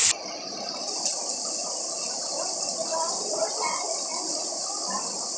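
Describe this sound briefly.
Heavy rain pouring, a loud steady hiss.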